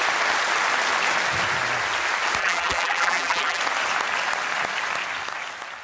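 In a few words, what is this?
audience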